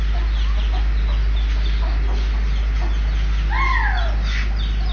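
Domestic chickens clucking, with many short high chirps and one louder call about four seconds in that rises and then falls. A steady low rumble runs underneath.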